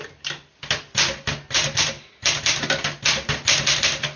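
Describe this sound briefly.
Rheinmetall manual portable typewriter.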